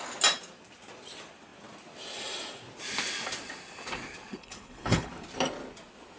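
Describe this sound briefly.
Clanks and scraping from a hand-operated sheet-metal folding machine and the thin stainless steel panel being folded in it.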